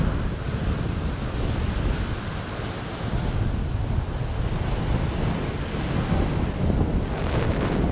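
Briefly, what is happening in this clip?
Airflow rushing over a helmet camera's microphone in wingsuit flight: loud, steady wind buffeting.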